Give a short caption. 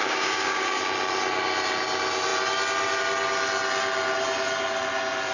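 Paramotor engine and propeller running in flight overhead, a steady drone whose pitch drifts slowly down and back up as the aircraft moves.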